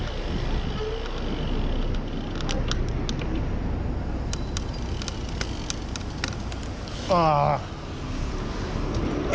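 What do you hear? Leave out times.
Steady wind and road rumble on a bicycle-mounted action camera while riding through city streets.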